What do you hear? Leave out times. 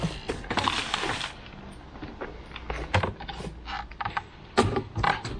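Wooden beehive frames, glued in with propolis, being pried loose and shifted in the hive box: a run of sharp clicks, scrapes and knocks.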